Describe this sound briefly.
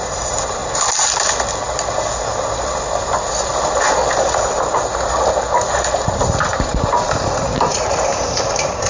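A pot of vinegar brine with button mushrooms coming back to the boil on the stove, bubbling and crackling steadily.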